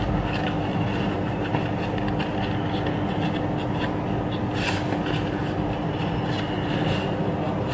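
Origami paper being folded and creased by hand: soft rubbing and rustling of the sheet, with a few sharper paper crackles near the start, about four and a half seconds in and around six and a half to seven and a half seconds in, over a faint steady hum.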